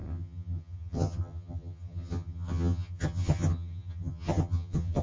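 Computer keyboard typing and clicks, heard faintly as a scatter of separate taps beginning about a second in and coming more often toward the end.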